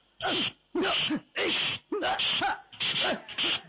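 Loud short shouted cries of 'ah', repeated about twice a second in a steady rhythm: men's voices yelling with each exchange of a stick fight.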